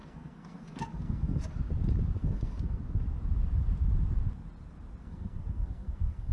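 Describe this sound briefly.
Wind buffeting the microphone in a low rumble that comes and goes in long gusts, with a few sharp clicks in between.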